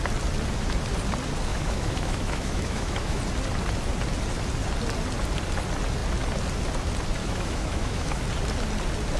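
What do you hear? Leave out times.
Steady rain falling: an even hiss with many small drops ticking through it, holding at the same level throughout.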